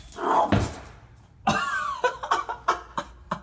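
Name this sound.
dog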